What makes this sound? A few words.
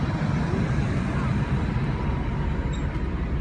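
SUV engine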